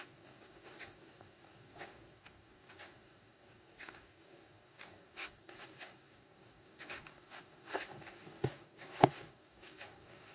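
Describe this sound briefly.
Paintbrush dabbing and scraping across a plastic CD.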